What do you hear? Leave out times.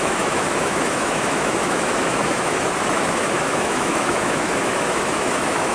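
Shallow rocky river flowing fast over stones in a riffle: a steady, unbroken rush of water heard close by.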